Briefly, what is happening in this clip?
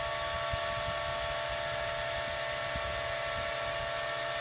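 Four Dell PowerEdge R710 server fans running at high speed together: a steady multi-tone whine over a rushing hum. Several of the pitches glide up and down as the fan controller changes their speed.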